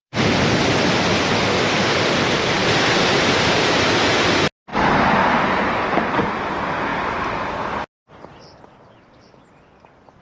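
Loud, steady outdoor rushing noise beside a road, in two sections that each cut off suddenly. It then drops to faint, quiet outdoor ambience with a few tiny high chirps.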